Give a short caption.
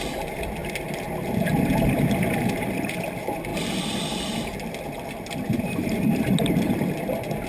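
A scuba diver's breathing through a regulator, heard underwater.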